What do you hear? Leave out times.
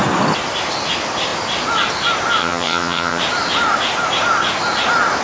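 Outdoor field ambience.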